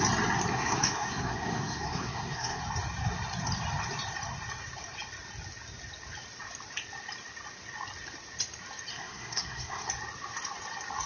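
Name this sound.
rain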